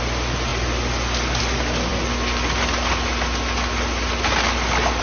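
Water splashing and running steadily in fish holding tanks, over a low steady hum from the pumps, with a few sharper splashes in the middle and near the end.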